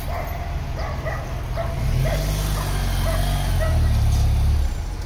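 A motorcycle engine runs close by and grows louder, loudest for about a second near the end before it drops back. Short high-pitched cries repeat over it about twice a second.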